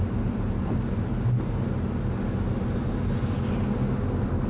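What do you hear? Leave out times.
Steady low road and tyre rumble of a car driving on wet roads in the rain, heard from inside the car.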